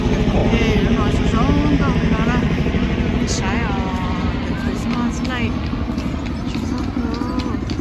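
Low, steady rumble of vehicle engines running nearby, with people's voices in the background.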